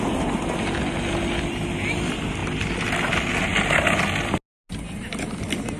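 Skate wheels rolling on a paved path: a steady rumbling hiss. It cuts out for a moment about two-thirds of the way through, then goes on a little quieter.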